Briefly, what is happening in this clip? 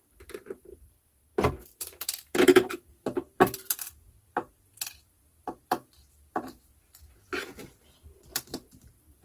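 Irregular clicks and taps of a small screwdriver working the metal retaining clips off a turntable's motor mount.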